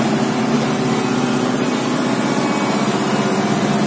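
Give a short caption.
JCB 55Z mini excavator's diesel engine running steadily under load as it digs muck out of a clogged drain.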